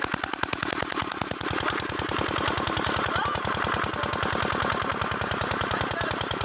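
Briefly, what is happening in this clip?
Engine-driven water pump running with a rapid, steady chugging, pumping water out of a ditch.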